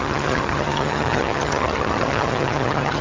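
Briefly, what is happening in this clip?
Steady rush of flowing river water, an even hiss with no separate splashes standing out.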